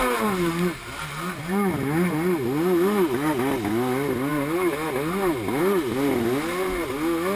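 Stand-up freestyle jet ski's engine revving up and falling back over and over in quick, even cycles, about two to three a second.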